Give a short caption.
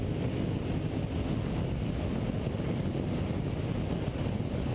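Carbureted Honda Varadero 1000's V-twin engine running at a steady cruise, its pitch drifting gently up and down, under heavy wind rush on the on-board microphone.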